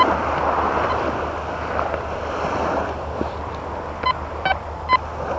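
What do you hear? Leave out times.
Quest Q40 metal detector giving a series of short beeps as its coil sweeps over a target.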